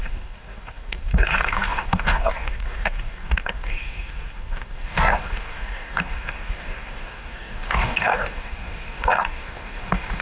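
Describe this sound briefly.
Sea water sloshing and splashing around a camera held at the surface of the surf, with about ten sudden loud splashes as waves wash over it, above a steady rush of water.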